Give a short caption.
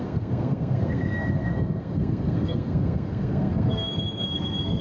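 Blackpool Balloon double-deck tram running on street track.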